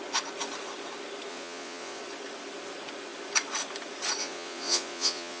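Light metallic clicks from handling a Crosman 2240 air pistol's barrel and barrel band: a couple of faint clicks near the start, then a handful more in the second half. A faint steady hum lies under them.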